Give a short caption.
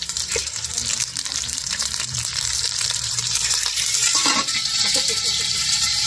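Raw chicken pieces sizzling as they fry in a glazed clay cazuela.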